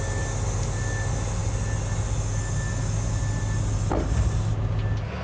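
A heavy vehicle's engine running steadily, with one sharp clunk a little over three and a half seconds in.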